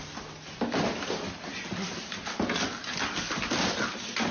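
A Boston Terrier ripping up a cardboard box on a wooden floor: an irregular series of sharp tearing and thumping noises, about five strong ones, over a steady rustle of cardboard.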